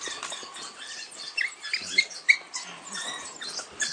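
African wild dog pups twittering in quick high squeaks and chirps, amid rustling: the begging calls of pups being fed.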